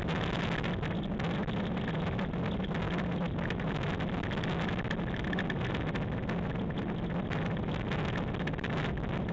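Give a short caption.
Sail-driven Class 5 land yacht running fast over a dry salt-lake crust, heard from a camera mounted on its frame: a loud, unbroken rush of wind on the microphone mixed with the rumble of its wheels, over a steady low hum.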